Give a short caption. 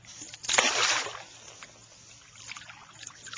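A hooked fish splashing and thrashing at the surface of shallow water as it is played in on a fly rod, in several bursts.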